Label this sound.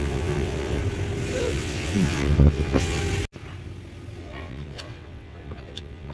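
mechanical hum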